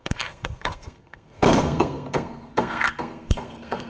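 Workshop handling noises: a scattered run of knocks, clicks and scrapes from metal tools and parts being put down and picked up, with a louder knock about one and a half seconds in and a sharp click a couple of seconds later.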